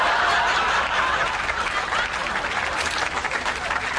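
Studio audience laughing loudly, with clapping joining in about two seconds in.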